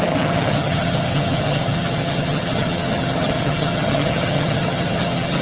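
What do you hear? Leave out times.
Claas Lexion 450 combine harvester running steadily while harvesting wheat: a deep, continuous engine drone with a steady low hum.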